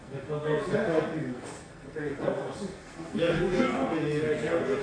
Lyon, Rue Hippolyte Flandrin, Aux Armes de Savoie, minidisc recording from 1999.